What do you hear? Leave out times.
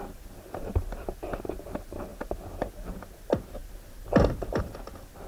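Muffled, irregular clicks and taps over a low rumble, with a few louder knocks, as heard by a camera submerged under lake ice.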